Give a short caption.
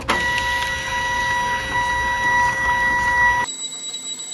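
Zebra ZT410 thermal transfer printer feeding labels through during a short media calibration.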